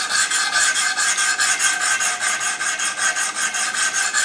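400-grit diamond stones of a Wicked Edge guided sharpener scraped along an S30V steel knife blade in quick, even strokes, about four or five a second, with a steady ringing tone beneath. This is reprofiling a factory edge to 20 degrees, filing one side until a burr is raised.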